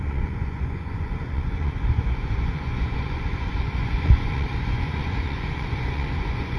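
Wind buffeting the phone's microphone: a steady low rumble with two louder thumps, one midway and one near the end, over a faint steady hiss.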